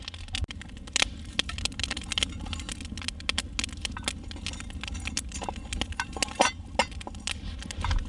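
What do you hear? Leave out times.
Wood campfire crackling, a steady run of sharp snaps and pops, with a few louder cracks along the way.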